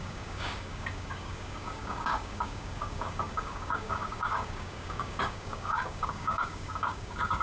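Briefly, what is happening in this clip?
Lids being screwed finger tight onto glass jars of jam and the jars being handled: scattered light clicks and taps.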